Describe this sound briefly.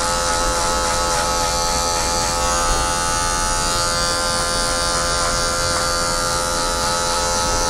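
Electric hair clipper fitted with a number 1 guard, running with a faint, steady buzz as it cuts a marking line into short hair.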